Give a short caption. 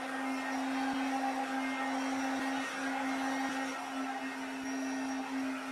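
Vitek hair dryer with a round brush head running steadily with a constant hum and blowing air while drying short hair.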